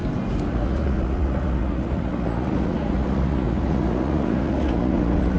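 Steady low rumble and hum of an Airport Rail Link train standing at an underground platform with its doors open, mixed with the general noise of passengers boarding.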